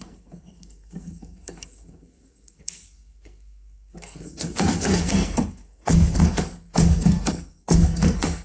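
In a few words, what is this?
car door handle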